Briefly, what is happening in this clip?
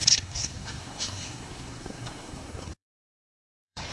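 A few light clicks and rustles of paper and pen being handled over a steady low rumble.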